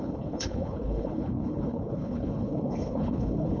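Steady road noise inside a moving car's cabin: tyres on asphalt and the engine's low hum, with a brief click about half a second in.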